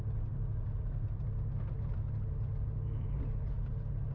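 A 2006 Peterbilt 379's Caterpillar C15 inline-six diesel pulling at road speed, heard inside the cab as a steady low drone with road noise.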